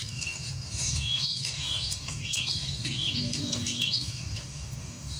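A bird calling over and over, a short high note about every half second, with the wet clicks and smacks of chewing and of fingers tearing roast chicken close to the microphone.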